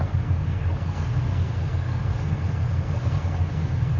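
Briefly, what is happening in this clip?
Steady low droning hum, like a fan or motor, with faint scrapes of a wooden spoon against an aluminium pot during the first two-thirds.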